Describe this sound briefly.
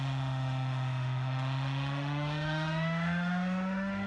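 Honda Civic's four-cylinder engine held at high revs in a stationary burnout, the tyres spinning and smoking against a tow strap.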